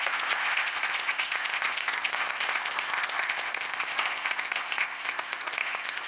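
Theatre audience applauding, a dense steady patter of many hands clapping.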